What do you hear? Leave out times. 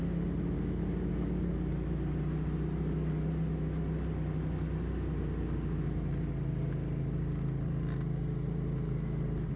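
Side-by-side UTV engine running steadily while driving slowly over a creek trail, heard from inside the cab, its pitch drifting up and down a little with the throttle.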